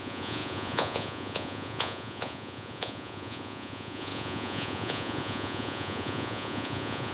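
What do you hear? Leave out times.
Frozen mixed vegetables sizzling in a metal wok as a spatula stirs, scraping and tapping against the pan in sharp clicks.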